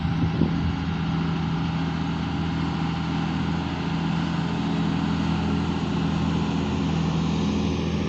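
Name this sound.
diesel engine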